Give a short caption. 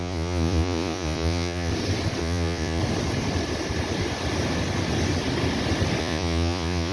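Turbulent canal water rushing and churning below a canal fall, a steady loud wash of water noise with a low rumble.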